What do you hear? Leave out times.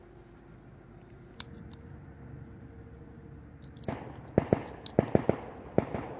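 Celebratory gunfire from handguns fired into the air.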